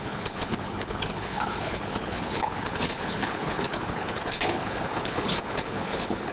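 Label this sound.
footsteps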